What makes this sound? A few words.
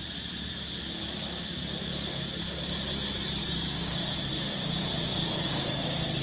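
vehicle engine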